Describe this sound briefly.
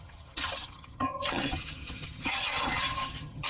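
Kohlrabi pancake frying in oil in a pan.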